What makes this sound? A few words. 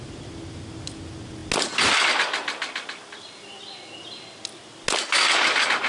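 revolver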